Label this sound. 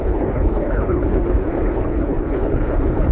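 ambient rumble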